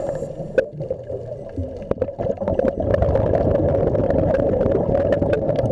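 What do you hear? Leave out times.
Underwater sound through a camera's housing.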